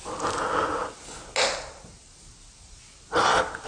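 A person breathing close to the microphone: a breathy exhale, then a single sharp click about one and a half seconds in, then a short, loud gasp near the end.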